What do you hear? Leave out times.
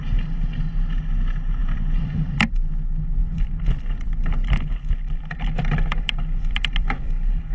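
Steady low rumble of wind buffeting and road vibration on a bicycle-mounted action camera while riding.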